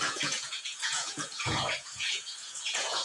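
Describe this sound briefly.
Eating sounds: irregular wet chewing and lip smacks, with fingers mixing food on a plate.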